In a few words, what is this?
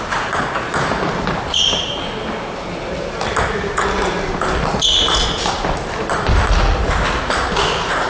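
table tennis ball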